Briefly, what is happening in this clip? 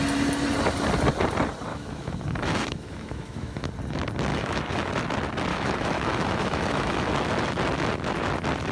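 Swapped-in 1992 Ford Ranger truck engine powering a Bayliner runabout at speed.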